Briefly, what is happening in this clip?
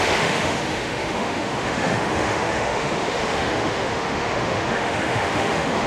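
Small waves breaking and washing up on a sandy beach.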